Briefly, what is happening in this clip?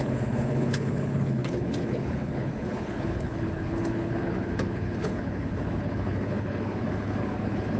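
Scania R500 V8 diesel truck engine running under way, heard inside the cab as a steady low drone with road noise, its pitch shifting a little now and then.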